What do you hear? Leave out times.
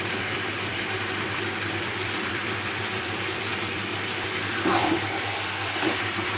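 Chicken curry sizzling steadily in a pan on a gas burner while it is stirred with a wooden spatula, with a brief spatula scrape now and then. The meat has let out a lot of water and the oil is starting to separate: the slow-frying (kosha) stage.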